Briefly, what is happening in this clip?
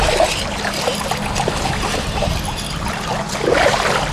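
Shallow creek water running and gurgling around a wading angler, over a steady low rumble.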